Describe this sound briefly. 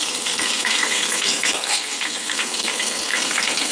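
Chicken fillets frying in hot oil in a pan, a steady sizzle, with a few light clicks of a metal spoon against the pan.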